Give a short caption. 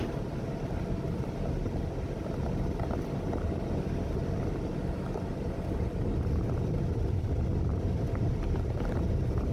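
Steady low rumble of a car driving on a snow-covered highway, heard from inside the cabin: tyre and road noise with the engine.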